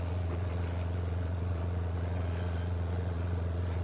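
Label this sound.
hum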